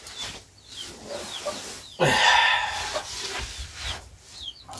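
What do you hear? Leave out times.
Chickens calling: a steady run of short, high, downward-sliding peeps.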